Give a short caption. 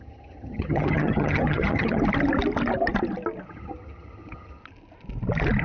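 Scuba regulator exhaust.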